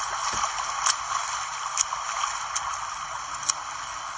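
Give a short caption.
Shallow sea water splashing and rushing around a person running through it, with scattered short sharp splashes, heard thin and tinny through a small camera speaker.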